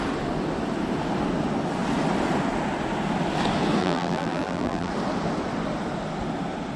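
Sea surf washing onto a beach: a steady rushing of breaking waves that swells and eases slightly as the waves come in.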